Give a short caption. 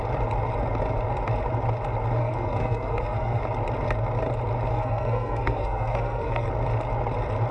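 Steady rumble of wind and road vibration on a handlebar-mounted GoPro Hero 4 as a bicycle rolls along the road, loud and even, with no break.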